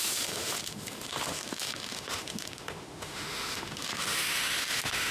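Paper envelope being handled and opened by hand: crinkling and rustling with scattered small ticks, and a longer, steadier rustle about three and a half seconds in.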